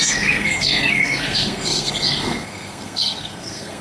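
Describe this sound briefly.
Small garden songbirds chirping and twittering continuously in quick, high, repeated notes, several birds overlapping.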